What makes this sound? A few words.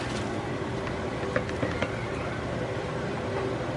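cabbage in pot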